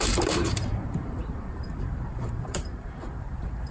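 Sharp snaps of a kWeld spot welder firing through nickel strip onto an 18650 cell: two or three in quick succession just after the start, then a single click about three seconds in.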